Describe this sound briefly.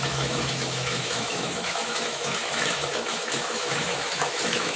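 A stream of tap water runs steadily into a plastic tub already full of water, splashing over plastic toy trucks.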